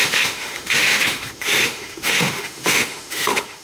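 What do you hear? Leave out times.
Crisp Moonlight butter cookies snapped and crumbled by hand into a bowl, with dry cracking and crunching.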